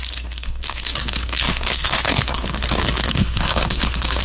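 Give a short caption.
Foil wrapper of a Magic.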